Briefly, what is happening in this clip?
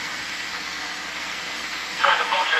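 Short snatches of thin, narrow-band voice chatter over a communications radio loop, too muffled to make out. Under it runs a steady background hiss and hum.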